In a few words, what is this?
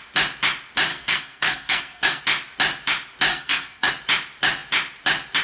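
forging hammer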